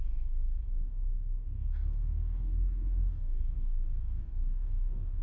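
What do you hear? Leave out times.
Double-decker bus heard from the upper deck.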